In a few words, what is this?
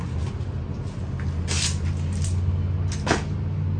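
handling noise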